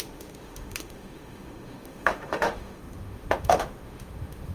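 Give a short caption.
Handling noises from an action figure and its packaging being unboxed: a few light clicks.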